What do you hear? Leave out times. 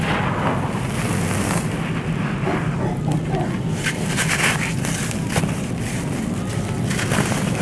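Hands sweeping, scooping and pressing dry, powdery red sand.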